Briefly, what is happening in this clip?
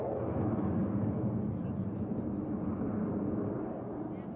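Jet noise from a formation of MiG-29 fighters passing overhead, each with twin RD-33 turbofans.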